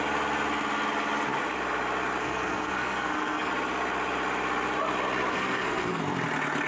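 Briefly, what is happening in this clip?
Kubota mini backhoe's diesel engine running steadily after an injector rebuild.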